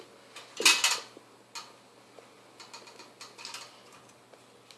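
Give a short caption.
Small plastic bag of wire nuts crinkling and rattling as they are handled.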